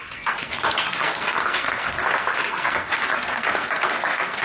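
Audience applauding, breaking out just after the start and going on steadily.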